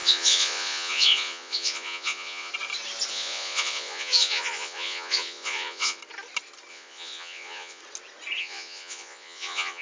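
Thin bamboo canes being handled, knocking and rustling against each other in light irregular clicks; near the end a hand saw starts cutting a thin bamboo cane in short repeated strokes.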